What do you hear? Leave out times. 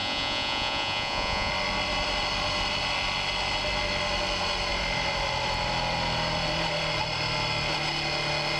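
Suzuki V-Strom 650's V-twin engine pulling through a run of bends, its pitch rising and falling repeatedly as the throttle is rolled off and back on, over a steady rush of wind and road noise.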